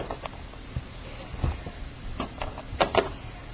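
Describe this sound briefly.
Light taps and clicks of small plastic Littlest Pet Shop figures being hopped and set down on a surface, about eight at irregular spacing.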